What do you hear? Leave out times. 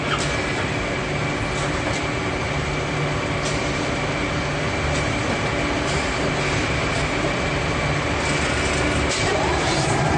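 Automatic cable-tie bag-closing machine running.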